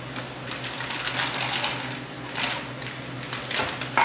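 Raisins being measured into a small glass cup by hand: irregular spells of quick light clicks and rattles, over a steady low hum.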